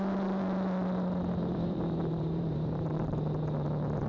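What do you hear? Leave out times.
BMW S1000RR's inline-four engine heard from onboard under throttle over wind rush.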